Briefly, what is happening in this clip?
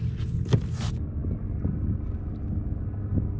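A motor running steadily with a low rumble.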